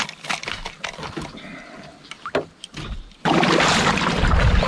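A few light clicks and knocks of gear being handled in a kayak, then, about three and a half seconds in, the sudden, louder sound of a kayak being paddled: paddle strokes and water moving along the hull.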